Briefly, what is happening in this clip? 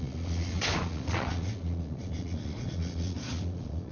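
Large sheets of drawing paper being handled and turned in a portfolio case, the paper rubbing and rustling.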